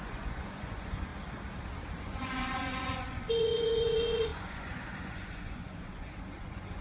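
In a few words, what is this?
vehicle horn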